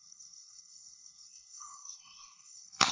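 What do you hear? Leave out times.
Insects trilling in a steady rapid pulse, with two faint short whistled calls.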